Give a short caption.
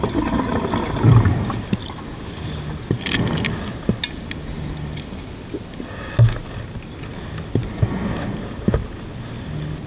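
Water sounds in uneven swells that come and go.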